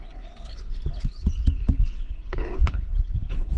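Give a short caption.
Small birds chirping faintly in the background over a low rumble of wind on the microphone, with a few light taps and clicks.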